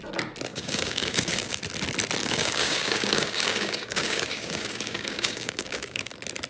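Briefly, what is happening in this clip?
Clear plastic bag of LEGO pieces crinkling as it is handled and emptied, with small plastic bricks clattering onto the table.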